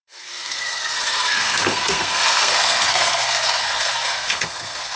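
Corded circular saw running its blade through wood as it is pushed along a dado jig. The saw sound starts abruptly and its whine falls slightly in pitch over the first two seconds. There are a few sharp knocks about two seconds in and again near the end.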